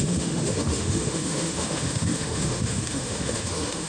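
Water splashing and churning continuously as a dense mass of fish thrashes inside a hauled-in fishing net, a rapid irregular patter of many small splashes.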